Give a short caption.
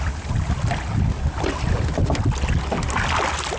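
Wind buffeting the microphone and waves splashing and slapping against the hull of a small wooden fishing boat at sea, with a steady low hum underneath and short sharp splashes throughout.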